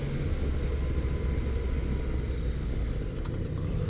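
Yamaha FJ-09's 847 cc inline three-cylinder engine running steadily as the bike rides along, a low, even sound with no rise or fall in revs.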